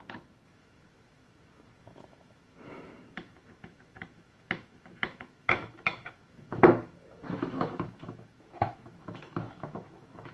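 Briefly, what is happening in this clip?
Scattered clicks, taps and knocks of a small screwdriver and the plastic housing and trigger-switch parts of an opened Ferton 18V cordless drill being handled on a workbench.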